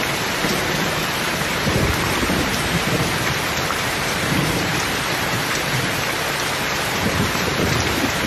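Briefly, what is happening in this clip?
Heavy rain falling steadily.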